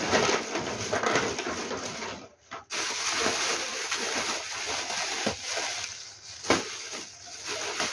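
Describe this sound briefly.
Plastic snack wrappers and bubble wrap crinkling and rustling as they are handled, in irregular crackling bursts with brief pauses.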